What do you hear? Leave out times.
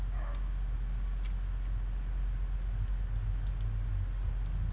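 A cricket chirping in a steady, rapidly pulsing high trill, over a low steady hum.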